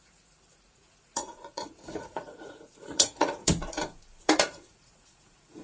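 Empty metal cooking pot being set onto a gas stove's burner grate: about a second in, a run of metal clanks and scrapes with a short ring, loudest a couple of seconds later, then dying away.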